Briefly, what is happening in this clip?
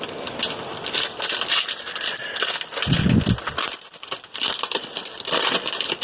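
Foil Pokémon card booster pack being torn open and crinkled, a run of irregular crackles.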